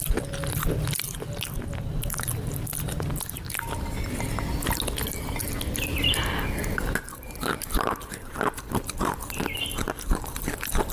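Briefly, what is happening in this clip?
Close-miked chewing and biting of food, a dense, irregular run of sharp clicks and crunches in the mouth right at a lapel microphone.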